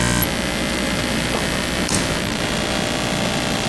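Low electrical mains hum that drops away about half a second in, leaving quiet room tone, with a single sharp click about two seconds in.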